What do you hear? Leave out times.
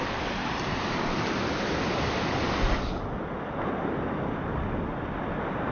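Ocean surf breaking and washing over a rocky reef flat.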